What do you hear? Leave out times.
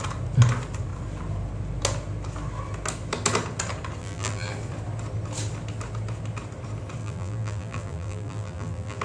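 Light, irregular clicks and taps of hand work on a consumer unit's breakers and wiring.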